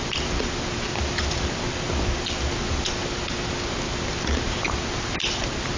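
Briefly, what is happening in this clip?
Scattered short, sharp clicks at irregular intervals over a faint steady hum.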